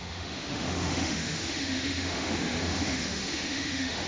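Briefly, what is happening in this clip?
Passenger train passing close by at a level crossing.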